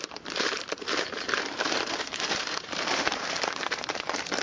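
Plastic zip-lock bag of muesli crinkling as it is handled and pulled out of a cloth sack, with dense, irregular rustling throughout.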